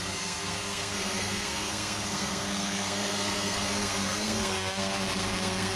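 Quadcopter drone hovering just overhead, its propellers giving a steady buzzing whine of several stacked tones. The pitch wavers briefly about four and a half seconds in as it adjusts.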